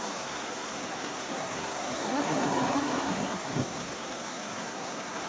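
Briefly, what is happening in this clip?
Outdoor road traffic noise.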